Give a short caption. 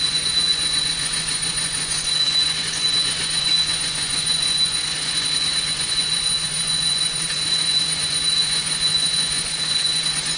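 2 kW high-frequency spindle of a DATRON M8Cube CNC mill running at high speed as a small cutter machines an aluminium front panel: a loud, steady whine with several steady tones and a hiss of cutting.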